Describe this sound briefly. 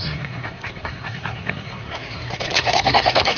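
Knife scraping the scales off a red pomfret.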